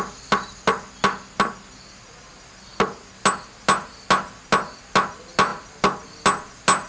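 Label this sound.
hammer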